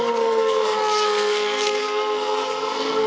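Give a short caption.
Several Auto GP single-seaters' Zytek V8 engines running flat out through a fast corner, their notes held nearly steady.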